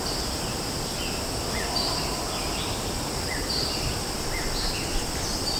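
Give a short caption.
Outdoor insect chorus: a steady high drone of insects with many short bird chirps scattered through it, over an uneven low rumble.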